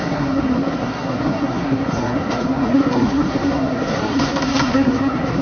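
Running sound inside a JR West Special Rapid electric train travelling slowly: a steady low hum over constant rolling noise, with a few brief clicks and rattles.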